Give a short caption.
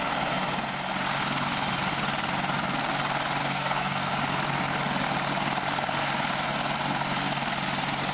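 Apache AH Mk.1 attack helicopter running on the ground, its twin RTM322 turboshaft engines and main rotor turning steadily: a loud, even turbine whine over constant rotor noise.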